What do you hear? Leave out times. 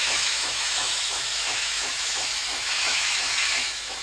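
Steam locomotive hissing steam loudly and unevenly.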